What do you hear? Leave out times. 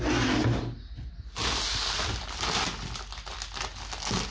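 Plastic courier mailer bag crinkling and rustling in irregular bursts as it is handled and torn open by hand.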